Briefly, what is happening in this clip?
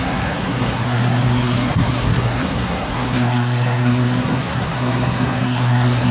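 A trailer wheel and tyre being worked onto its hub, with a few scattered knocks and clunks, over a steady low hum.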